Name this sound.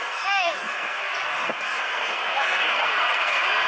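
jet airliner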